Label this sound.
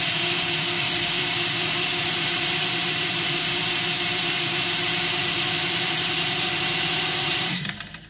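drone motors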